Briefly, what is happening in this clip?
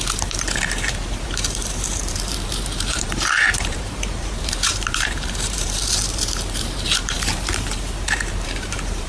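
Utility knife blade cutting and scraping a bar of soap: faint, crunchy scrapes and scattered sharp clicks as the gritty coated crust is pared off and curls of soap are shaved away.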